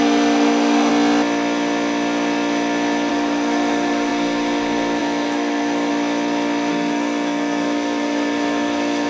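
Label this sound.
motor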